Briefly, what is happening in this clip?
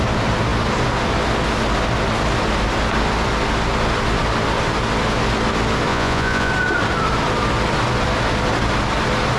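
Steady hum of a large wall-mounted shop fan with workshop room noise.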